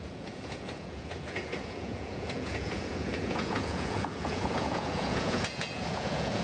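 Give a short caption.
Transferoviar Călători DH2 diesel multiple unit approaching from a distance and passing close, growing steadily louder throughout.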